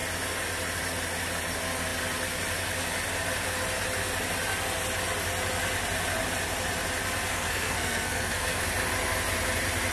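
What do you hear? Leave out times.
Band sawmill running steadily as its blade cuts through a teak log.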